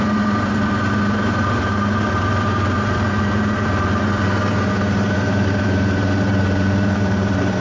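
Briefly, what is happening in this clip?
Light aircraft's engine and propeller droning steadily, heard from inside the cabin in flight.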